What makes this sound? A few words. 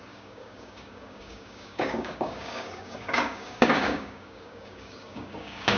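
kitchen clatter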